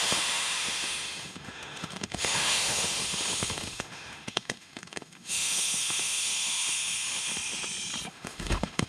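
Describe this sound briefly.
Rustling and hissing as an inflatable sleeping mat and gear are handled inside a thin nylon tent.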